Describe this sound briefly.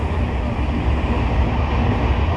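Steady loud running noise of a moving express train heard at an open coach door: wheels rumbling on the track with rushing air.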